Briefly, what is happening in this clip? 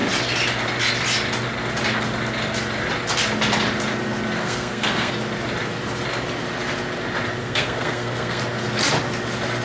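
Electric garage door opener running as the overhead door goes up.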